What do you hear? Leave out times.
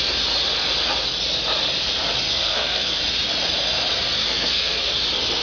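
Compressed air hissing steadily from a paint spray gun as it sprays paint onto a car body.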